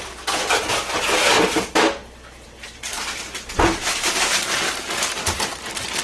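A plastic bag of shiitake mushrooms crinkling and rustling as it is handled and opened, with a sharp knock about one and a half seconds in and a dull thump about three and a half seconds in.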